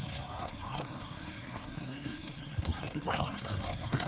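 Fighting crickets chirping: a steady run of short, high chirps, about three a second.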